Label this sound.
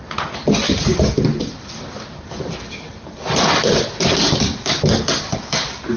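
dog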